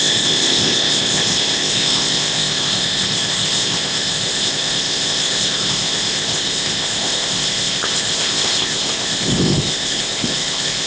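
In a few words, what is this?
insects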